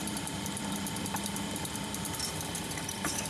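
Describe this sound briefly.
A few sharp metal taps of a centre punch marking the hole.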